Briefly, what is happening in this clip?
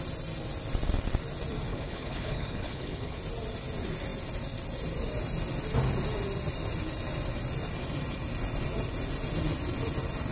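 MIG welding arc from a hose-fed welding torch, hissing steadily through one long continuous weld.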